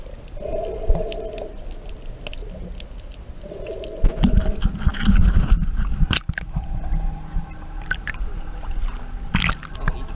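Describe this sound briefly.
Water sloshing and gurgling around an action camera as it moves from underwater up to the sea surface.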